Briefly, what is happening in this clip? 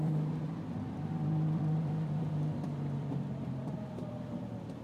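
Triumph GT6's 2.0-litre straight-six heard from inside the cabin.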